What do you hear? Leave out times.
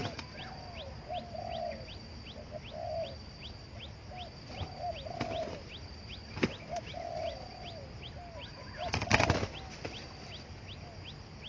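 Red junglefowl giving soft, short, low calls, repeated in clusters.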